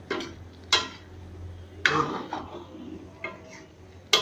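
A metal spoon clinking against a steel cooking pot while a simmering vegetable curry is stirred: about five sharp clinks at uneven intervals, the loudest about a second in and at the end.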